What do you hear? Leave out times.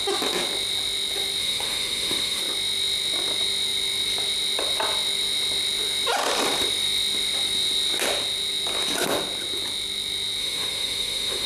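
Cardboard packaging and paper being handled: scattered rustles and a few sharp knocks.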